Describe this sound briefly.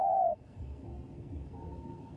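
Spotted dove cooing.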